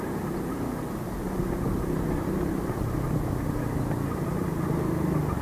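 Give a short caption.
Road traffic on a town street heard from a moving bicycle: a steady low rumble of passing vehicles.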